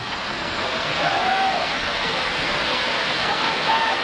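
Waterfall pouring into a pool: a steady rush of falling water. A faint voice calls briefly about a second in and again near the end.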